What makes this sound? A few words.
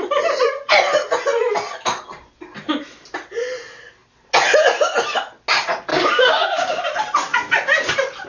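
coughing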